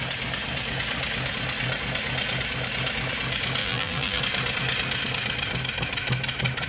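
Single-cylinder vertical steam engine with a 3-inch bore and 4-inch stroke running steadily on steam, its exhaust steam hissing with a rapid, even beat; in the builder's words it runs perfect.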